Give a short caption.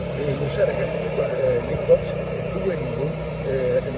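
A man speaking continuously, over a steady low rumble.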